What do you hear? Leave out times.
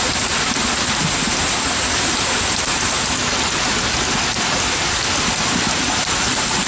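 Water drops pattering steadily, many small drops with now and then a heavier one.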